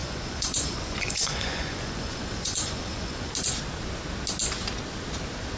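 Computer mouse button clicked about five times, roughly a second apart, each mostly a quick double tick of press and release. The one about a second in is the loudest.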